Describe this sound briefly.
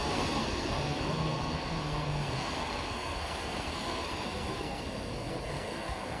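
Steady outdoor wash of sea surf and wind.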